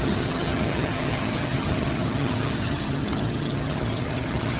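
Racing kart engines running on the circuit, a steady engine drone with a faint whine joining about two seconds in as karts come round the bend.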